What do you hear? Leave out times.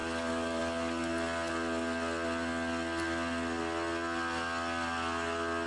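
Engines running: a low engine rumble first.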